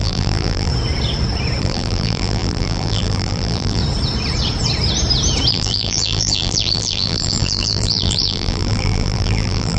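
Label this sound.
indigo bunting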